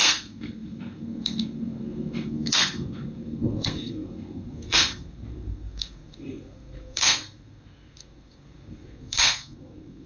Sound effects > Objects / House appliances
Apple airpods case opening and closing.